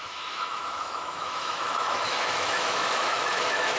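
SNCF BB 27000 electric locomotive approaching along the track, its rolling noise growing steadily louder, with a steady high ringing tone running through it.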